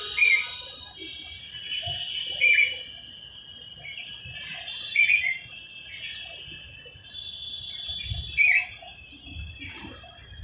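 A bulbul calling from a treetop, a short loud note repeated every two to three seconds, over a steady high chirring in the background.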